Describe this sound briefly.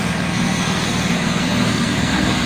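A small engine running steadily.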